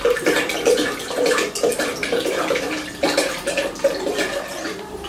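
Water poured from a glass bottle into a glass blender jug over almonds, splashing and glugging in an uneven stream; it grows fainter near the end.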